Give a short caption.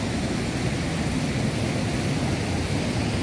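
Rushing water of a waterfall and its rocky mountain stream, a steady even hiss.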